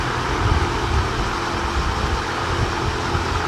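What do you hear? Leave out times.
A steady mechanical hum with a faint held tone runs throughout, under uneven low rumbling.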